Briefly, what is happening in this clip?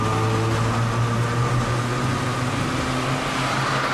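Historic electric tram running past and away along the track, its traction motors humming with a higher whine over the running rumble. It fades steadily as the tram draws off.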